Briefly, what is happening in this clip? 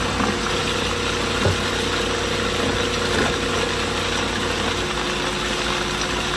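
Countertop food processor motor running, blending soaked puppy kibble and water into a puree.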